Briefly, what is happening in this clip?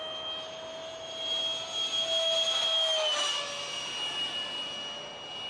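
High whine of a Detrum 70 mm electric ducted fan on a foam RC jet in flight.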